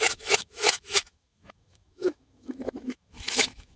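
Hard plastic of a toy container scraping and rubbing as it is gripped and turned by hand: a quick run of scrapes about three a second, stopping about a second in, then a few scattered scrapes.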